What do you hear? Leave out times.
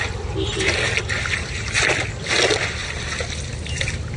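Wind buffeting the microphone as a steady low rumble, with a few soft swishes over it.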